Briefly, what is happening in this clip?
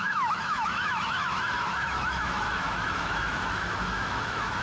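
Fire engine sirens sounding together.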